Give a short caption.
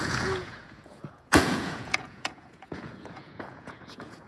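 Consumer fireworks going off on the street.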